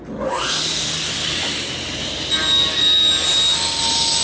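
Sliding table panel saw starting up, its motor winding up in pitch and then running with a steady whir. About two and a half seconds in the blade cuts into MDF, and the sound grows louder with a high whine.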